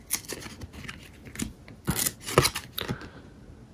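A stack of 1997 Upper Deck Collector's Choice football cards being flipped through by hand: faint slides and flicks of card stock against card stock. The strokes are scattered, with most of them between about two and three seconds in.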